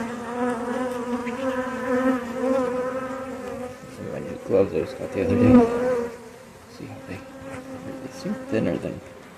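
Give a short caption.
Honeybees buzzing over an open hive: a steady hum of many bees that swells loud several times as bees pass close by.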